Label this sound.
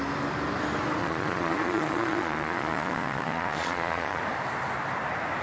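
traffic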